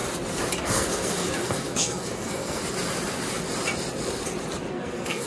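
Disposable absorbent pad rustling as it is unfolded and spread out by hand, with a few sharper crackles along the way.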